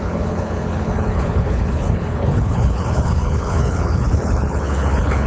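Diesel engine of a loaded Hyundai dump truck working as the truck moves off along a dirt track, with a tracked excavator's engine running close by; a steady, heavy low rumble.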